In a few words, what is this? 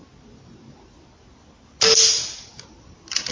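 air rifle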